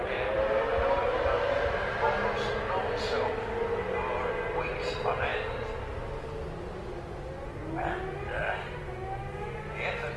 Jacksons Ln, Scarborough, UK - gold cup 2022 ... sidecar practice ...
the steve henshaw gold cup 2022 ... sidecar practice ... dpa 4060s on t-bar on tripod to zoom f6 ...